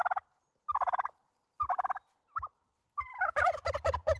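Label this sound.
turkey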